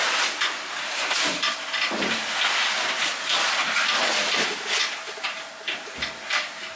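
Scattered clicks, taps and knocks as a toilet seat and its hinge nuts are fitted and adjusted on a toilet bowl, with light rustling of handling; the sharpest knock comes a little over a second in.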